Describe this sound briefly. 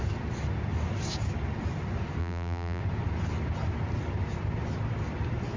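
Aerosol spray paint can hissing in many short bursts.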